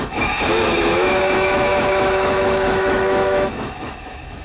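Steam sound of an HO-scale N&W J-class 4-8-4 model locomotive: a chime whistle of several notes blown for about three seconds, bending up slightly as it opens and cutting off sharply, over the locomotive's chuffing.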